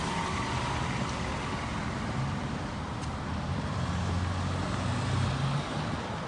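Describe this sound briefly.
Road traffic: a steady low rumble of passing motor vehicles, with engine hums that rise and fall slowly.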